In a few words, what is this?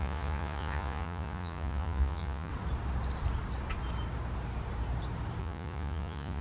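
birds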